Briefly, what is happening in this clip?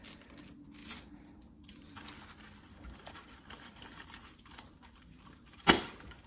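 Tissue paper crinkling and tearing as it is poked through and pulled out of punchboard cups.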